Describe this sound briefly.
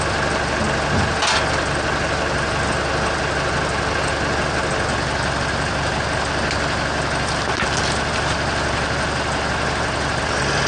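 Diesel engine of a CAT loader running steadily at idle.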